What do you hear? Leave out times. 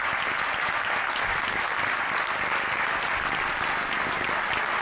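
A large audience applauding steadily, a dense, continuous patter of hand clapping.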